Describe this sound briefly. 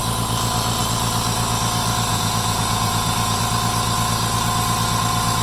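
Fortress Ultra Quiet 2-gallon oil-free air compressor running steadily under load as it pumps up its empty tank, a smooth even hum with a faint whine that creeps slightly higher as the pressure builds.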